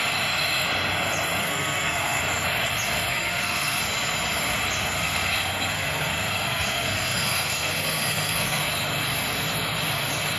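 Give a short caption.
Steady rushing roar of an oxy-fuel torch flame heating the rusted impeller hub of an irrigation water pump, to free the seized impeller from its shaft.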